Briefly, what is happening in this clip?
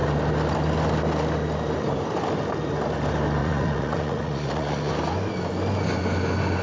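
Motorcycle engine running under way with wind rush, its pitch rising and falling several times with the throttle.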